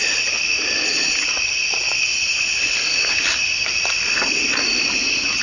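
Night insect chorus: crickets trilling steadily in several high-pitched layers, the highest pulsing on and off, with a few faint ticks.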